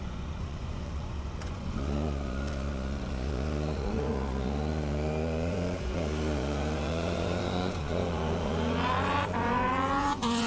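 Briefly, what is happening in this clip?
Kawasaki Z900's inline-four engine pulling away and accelerating through several quick upshifts.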